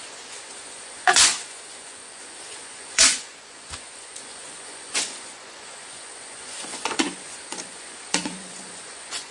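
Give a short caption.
A machete chopping into bamboo.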